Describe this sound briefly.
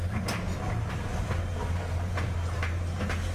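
Heavy equipment's diesel engine running steadily with a low hum, with several sharp knocks and clanks scattered through.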